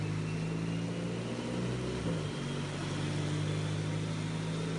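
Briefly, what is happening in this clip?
Mitsubishi Lancer Evolution X turbocharged 2.0-litre inline-four (EFR7163 turbo) running on an all-wheel-drive chassis dyno. It is held at fairly steady revs under load with a few breaks, while a thin high whine rises and falls.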